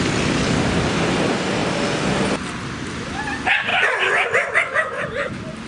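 Street traffic with an engine running, which cuts off about two and a half seconds in. Then, from a little past halfway, a dog whines and yelps in high, wavering cries that rise and fall in pitch.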